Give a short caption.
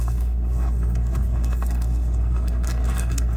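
Cardboard booster box and its card packs being handled.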